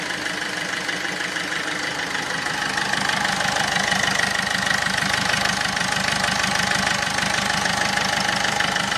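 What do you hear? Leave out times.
Ford Figo's Duratorq TDCi diesel engine idling steadily, heard with the bonnet open.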